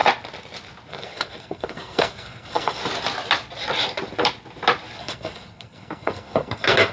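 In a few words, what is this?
toy packaging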